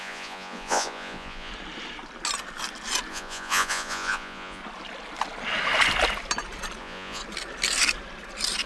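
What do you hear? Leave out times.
Small metal crevicing tool and hand trowel scraping gravel and clay out of a wet bedrock crevice.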